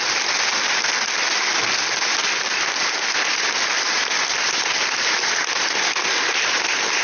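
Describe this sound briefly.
Audience applauding: dense, steady clapping from a large crowd that holds for the whole stretch and only starts to thin just after.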